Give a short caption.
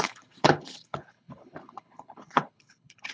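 Plastic wrapping crinkling and tearing as a small trading-card box is opened and its foil card packs are handled and taken out. The sound comes in irregular crackly bursts with sharp clicks.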